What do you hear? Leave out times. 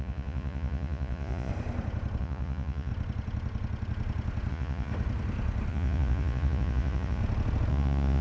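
Honda CX500 V-twin motorcycle engine running at low speed in slow town traffic.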